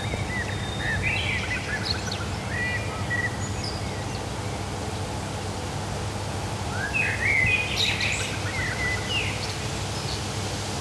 Morasko, UAM university campus - evening forest space
recording evening ambience of a forest patch behind the UAM campus. birds spacing their calls. some timid frog gobble. had to crank up the gain to get at least some field depth so the recording is flooded with mic self-noise. deep down there is a low freq drone coming from many power stations around.